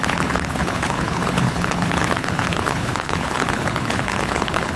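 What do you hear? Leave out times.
Steady rain falling, with many small sharp drop hits throughout.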